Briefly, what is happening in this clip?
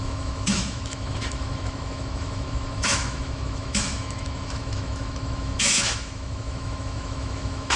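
About six short hisses as something is sprayed into the gap between a truck tyre's bead and its rim.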